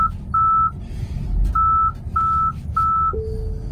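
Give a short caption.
Tesla Model 3 cabin alert chimes.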